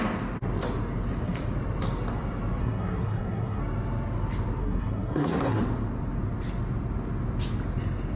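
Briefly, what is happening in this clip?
Metal scaffold parts clanking and scraping now and then as they are handled on a loaded cart, about eight knocks, some ringing on in a large concrete hall, over a steady low hum.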